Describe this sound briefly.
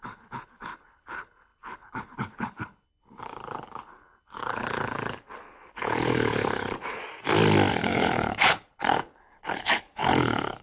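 Gorilla grunts and growls: a run of short grunts that builds into longer, deep, rough growls.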